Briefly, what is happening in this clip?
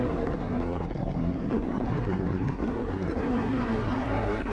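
A vehicle engine running loud and continuous.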